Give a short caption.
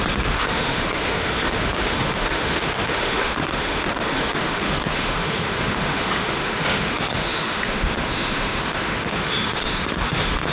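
Steady rain, with many sharp taps of raindrops landing close by over an even hiss. Short high chirps that rise in pitch come in a few clusters.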